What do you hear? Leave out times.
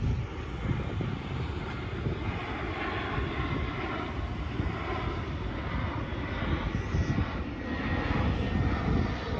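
Airbus A320-232's twin IAE V2500 turbofan engines on landing approach with gear down, passing low overhead: a steady jet rumble with a thin whine that slowly falls in pitch as it passes.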